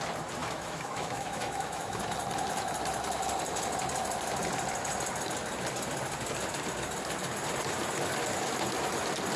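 Live-steam G-gauge model of narrow-gauge steam locomotive 99 4701 running with its train: a fast, even chuffing and clicking from the engine and wheels on the track.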